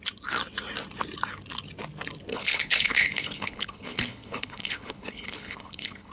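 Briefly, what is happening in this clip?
Close-miked crunching and chewing of pani puri: crisp fried puri shells cracking between the teeth with wet chewing, in a dense run of small crackles.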